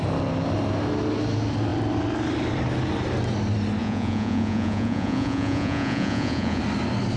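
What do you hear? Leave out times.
A motor engine running steadily, its pitch drifting slowly up and down.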